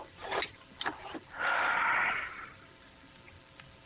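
Three soft knocks about half a second apart, then a breathy rush of noise lasting about a second, in a radio-drama scene.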